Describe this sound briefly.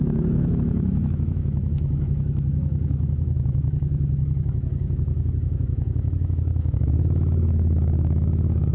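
Yamaha MT-07's parallel-twin engine running steadily as the bike rolls slowly.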